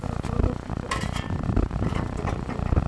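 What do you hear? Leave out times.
Air-conditioner condenser fan running, with a low rumble of moving air at the grille and scattered metallic clinks and handling knocks. The newly fitted fan is drawing air in through the grille instead of blowing it out, so it has to be inverted.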